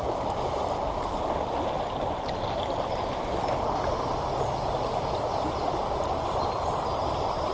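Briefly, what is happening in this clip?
Shallow, fast stream running over stones and riffles: a steady, even rush of water.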